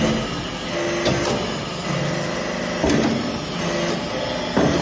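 Vertical hydraulic briquetting press running through a pressing cycle. A continuous mechanical hum carries a sharp knock three times, roughly every one and three-quarter seconds.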